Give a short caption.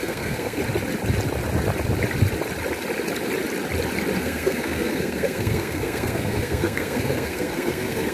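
Water of a small stream running steadily.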